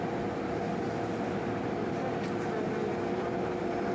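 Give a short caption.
Electric commuter train running, heard from just behind the cab: a steady wheel-on-rail rumble with a held hum of a few tones from the traction equipment, and an occasional single click from the wheels.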